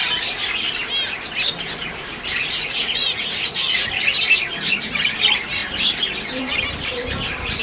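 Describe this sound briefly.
A cage of zebra finches chirping: many short, overlapping calls from several birds at once, continuous.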